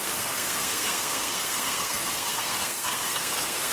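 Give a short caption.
Compressed-air blow gun blasting a loud, steady hiss, blowing water out of the hydroboost mounting area where the master cylinder fits.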